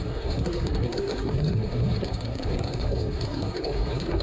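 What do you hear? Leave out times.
Bicycle riding along an asphalt street: a steady low rumble of tyres on the road and wind on the microphone.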